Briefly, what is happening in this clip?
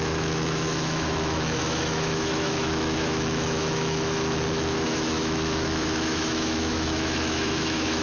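Motorboat running at speed: a steady engine drone under loud rushing water and spray, very loud throughout.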